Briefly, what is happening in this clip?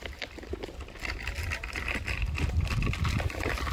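Kick scooter rolling along, its wheels rattling with many irregular clicks and ticks over a steady low rumble.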